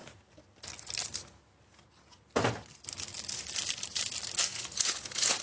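Foil wrapper of a Topps Inception trading card pack being torn open: a sharp rip about two and a half seconds in, then steady crinkling as the wrapper is pulled apart. Quieter rustling of the box and pack comes before it.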